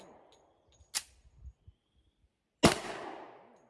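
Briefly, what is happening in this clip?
Kimber Rapide Black Ice 10mm pistol firing three shots.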